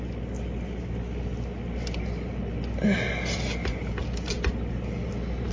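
Hands squishing and pressing soft breaded chicken fingers on a foil-lined baking sheet, with small crinkles and taps from the foil and a brief louder rustle a little past the middle, over a steady low hum.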